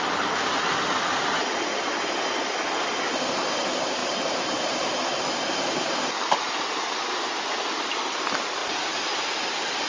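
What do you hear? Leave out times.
Steady forest ambience: a continuous hiss with faint, thin, high insect tones running through it.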